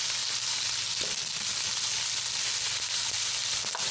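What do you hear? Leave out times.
Green capsicum and garlic sizzling in hot oil in a wok, with a steady hiss.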